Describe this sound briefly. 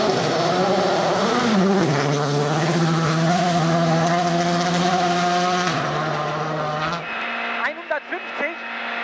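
Rally car engine revving hard, its pitch rising and falling over and over through gear changes as it slides on a loose gravel and dirt stage.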